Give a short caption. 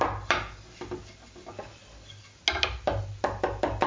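Cordless drill boring holes through pine-like wooden strips.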